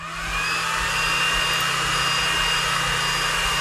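An xTool D1 Pro laser engraver starting a job. The laser module's cooling fan spins up with a whine that rises over about half a second, then runs steadily with an airy whirr and a high, even whine.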